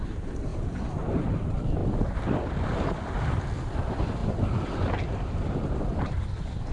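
Wind buffeting the microphone of a camera moving at speed down a ski slope, a steady low rumble, with swishes of edges scraping over packed, groomed snow about once a second as the rider turns.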